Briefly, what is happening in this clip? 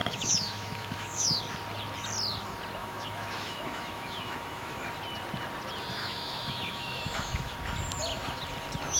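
Hoofbeats of a Friesian horse trotting under a rider on a soft sand arena, a faint, uneven run of dull thuds.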